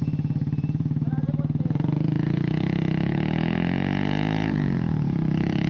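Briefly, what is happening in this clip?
Motorcycle engine running with a steady pulsing drone.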